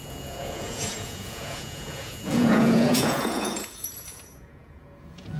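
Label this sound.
glass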